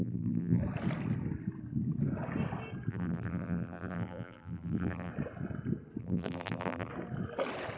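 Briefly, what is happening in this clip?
Water lapping and splashing in irregular surges.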